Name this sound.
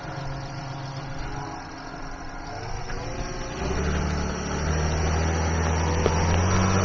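wheel loader engine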